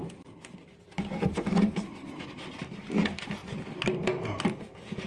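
Corrugated plastic drain hose being fed by hand through a hole in a greenhouse wall panel: irregular plastic scraping, rustling and clicks, with a few sharper clicks later on.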